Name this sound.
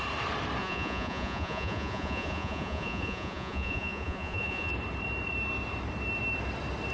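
construction machinery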